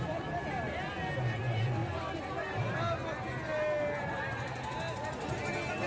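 Busy fairground crowd chatter over a low engine drone that swells and fades again and again, as cars or motorbikes circle the wall of a well-of-death show.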